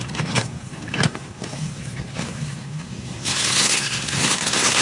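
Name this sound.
plastic bag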